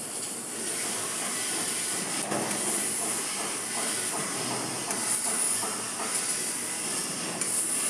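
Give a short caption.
2 kW CNC laser cutter cutting 3 mm mild steel sheet: a steady hiss of the cut and gas jet at the cutting head, with occasional sharp clicks.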